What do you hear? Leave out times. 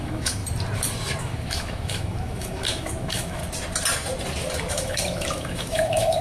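Eating soaked rice (pakhala) by hand from steel dishes: irregular sharp clicks and taps of fingers against the steel, with wet squishing of the watered rice.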